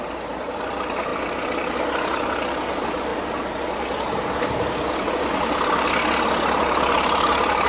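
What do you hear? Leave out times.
Heritage diesel locomotive hauling a passenger train, approaching and passing close by.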